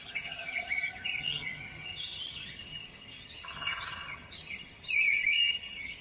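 Several birds chirping and calling: high, thin, short chirps overlapping with warbling calls, with a louder run of calls near the end.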